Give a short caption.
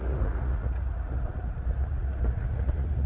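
Wind rushing over a chest-mounted GoPro's microphone on a moving bicycle, a steady low rumble. Motor traffic passes alongside, swelling and fading a few times.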